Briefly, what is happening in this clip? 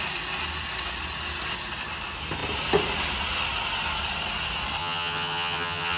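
Steady loud hiss of steam from a steam-heated stainless cooking kettle of boiling water, over a low hum.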